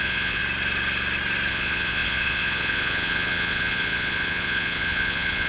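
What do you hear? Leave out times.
A 24 hp Kohler V-twin lawn mower engine runs steadily under load, driving a homemade band sawmill as its blade cuts through dry locust.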